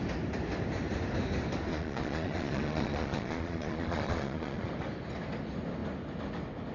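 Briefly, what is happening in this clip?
R160 subway train pulling out.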